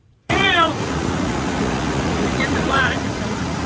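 Rice mill shelling machines running: a loud, steady mechanical noise that comes in abruptly about half a second in, with a man's voice heard briefly over it twice.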